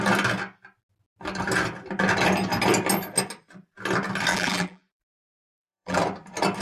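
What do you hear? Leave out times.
A metal toolbox being handled, the tools inside clinking and clattering.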